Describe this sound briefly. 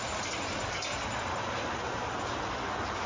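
Loud, steady rumbling noise of moving vehicles.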